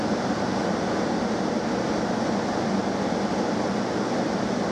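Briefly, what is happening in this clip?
Madrid Metro series 2000B train standing at an underground platform, its onboard equipment running with a steady hum and hiss that does not change.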